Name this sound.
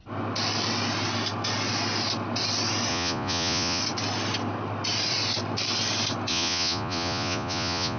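paint spray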